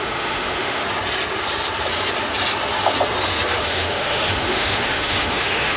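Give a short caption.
LNER Peppercorn A1 steam locomotive 60163 Tornado arriving slowly with its train: a run of clicks from the wheels on the rails grows louder as it approaches.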